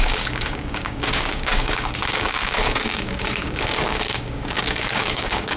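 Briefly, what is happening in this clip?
Clear plastic packaging and small plastic bags of acrylic diamond-painting drills crinkling irregularly as they are handled and unwrapped.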